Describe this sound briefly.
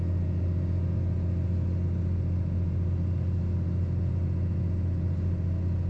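Fendt 926 Vario tractor's six-cylinder diesel engine running steadily under load, heard from inside the cab.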